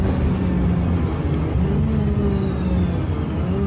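Bus running on the road, heard from inside the passenger cabin: a steady low engine drone and rumble with a faint high whine that slowly falls in pitch.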